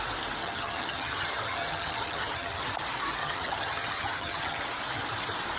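Shallow mountain creek running steadily over rocks. A single sharp click cuts through the water sound about two and a half seconds in.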